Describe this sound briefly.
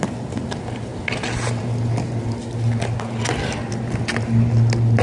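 Street hockey on asphalt: scattered sharp clicks and taps of a hockey stick and ball on the pavement.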